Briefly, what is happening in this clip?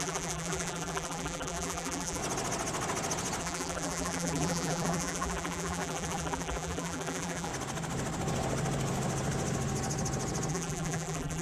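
Robinson R44 Raven I helicopter's piston engine and main rotor heard from inside the cabin, a steady low drone.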